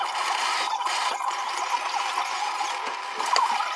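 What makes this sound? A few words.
blowtorch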